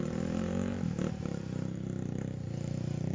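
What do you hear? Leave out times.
Trail motorcycle engine revving up and falling back over and over, with clattering knocks, as the bike struggles through deep mud on a climb.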